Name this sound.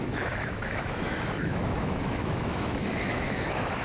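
wind noise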